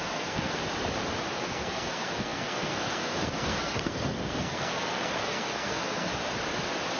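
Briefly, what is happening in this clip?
Caribbean Sea waves breaking on a rocky shore: a steady, even wash of surf.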